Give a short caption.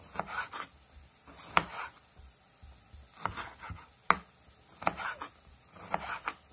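Kitchen knife slicing tomatoes on a bamboo cutting board.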